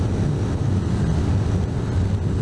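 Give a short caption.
Wind buffeting the microphone of a camera on a moving motorcycle, with the KTM Super Duke's V-twin engine droning faintly underneath in third gear.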